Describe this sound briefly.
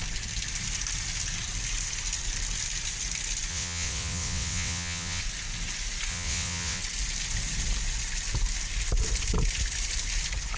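Heavy thunderstorm rain falling steadily, a dense hiss.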